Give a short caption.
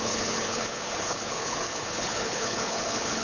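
Machinery of an aluminium wheel forging hydraulic press line running: a steady hiss over a constant hum.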